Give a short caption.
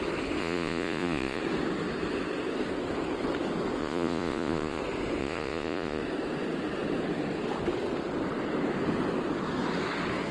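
Steady rush of flowing river water, an even noise without rhythm.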